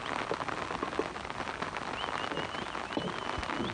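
Light rain falling steadily, an even hiss with many small drop ticks. A thin, wavering high tone sounds in the second half, and there is one sharp click about three seconds in.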